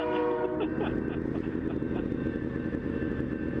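Freight train horn holding a steady chord that cuts off about a second in, then the steady rumble and clatter of the freight train rolling past, with motorcycle engines idling underneath.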